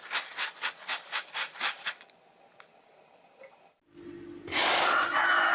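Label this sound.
animal call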